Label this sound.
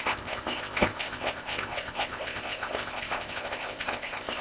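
watch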